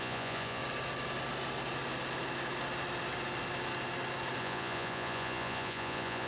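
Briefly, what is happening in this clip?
EMD F40PH-2 diesel locomotive's 16-cylinder 645 engine running at a steady speed close by, with no change in pitch or level, a deep drone under several steady high tones.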